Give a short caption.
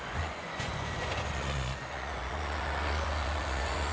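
Heavy diesel trucks towing race car transporter trailers driving past one after another, engines running under load as they pull through, with tyre noise and passing traffic.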